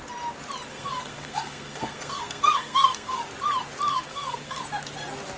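Dogs whimpering: a string of short, high, whiny yelps at about two a second, loudest a little past halfway.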